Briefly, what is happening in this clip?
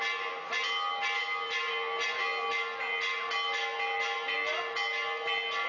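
Church bells ringing in a rapid peal, struck in quick succession so that their tones ring on without a break.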